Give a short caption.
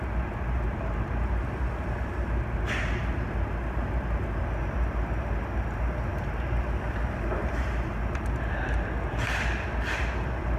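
Steady low background rumble, with a few short clicks and scrapes of a hex driver turning the clamp screw on a bicycle twist shifter and brake lever.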